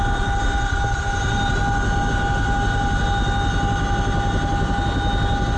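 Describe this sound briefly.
CH-47F Chinook heard from inside the cabin in flight: the steady drone of its tandem rotors and turbines with a high, steady gearbox whine.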